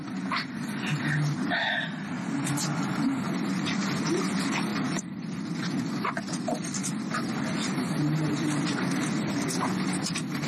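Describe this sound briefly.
Indistinct murmur of many voices, students talking among themselves in a classroom, with a few sharp clicks.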